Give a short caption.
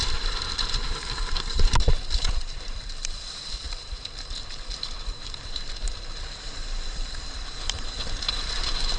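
Mountain bike coasting fast down a dirt trail: tyres running on dirt, wind rumbling on the microphone, and frequent rattling knocks as the bike goes over bumps.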